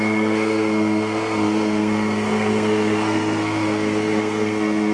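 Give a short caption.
Kirby Avalir 2 (G10D) upright vacuum cleaner running on carpet: a steady motor hum with a high whine over a rush of air. Its pitch wavers slightly now and then as it moves.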